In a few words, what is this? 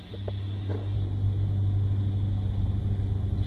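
engine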